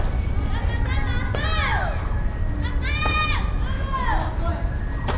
青年公園, Wanhua Dist., Taipei City - in the Baseball field
in the Park, Primary school students are practicing softball, traffic sound
Taipei City, Taiwan, 28 April 2017, 15:57